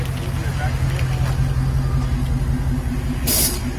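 A car engine running at a low, steady idle, with a short hiss about three and a half seconds in.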